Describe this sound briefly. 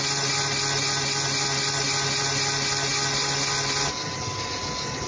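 Lego Technic inline-four OHV 8-valve engine model turning over, driven by an electric Lego motor: a steady whirring whine of motor, plastic gears and moving parts.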